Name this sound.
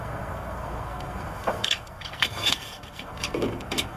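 transmission gears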